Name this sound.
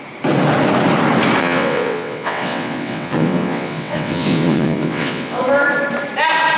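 footsteps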